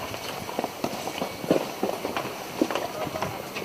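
Footsteps of several people walking on a paved path, faint, irregular clicks of shoes a few times a second.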